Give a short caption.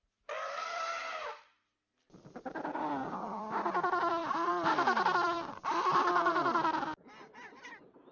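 Animal calls edited back to back.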